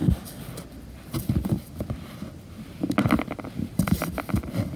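Soft rustling and light taps as fingers fold and press glued cotton fabric over a paper template on a sheet of paper, with a short cluster of sharper clicks about three seconds in.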